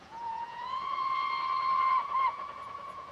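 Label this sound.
steam locomotive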